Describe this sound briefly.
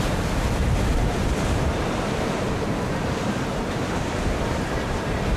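Water rushing and splashing from the bow wave and wake of a Riva 72 Perseo motor yacht going past, with wind buffeting the microphone.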